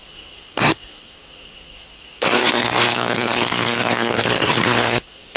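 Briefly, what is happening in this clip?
Aircraft radio static: a short click.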